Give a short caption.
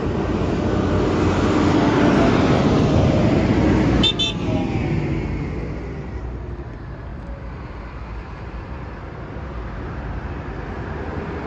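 A procession of tractors and cars passing on a wet road.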